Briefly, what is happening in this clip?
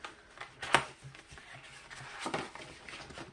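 Paper and cardstock handled on a table: a few sharp taps as cards are set down.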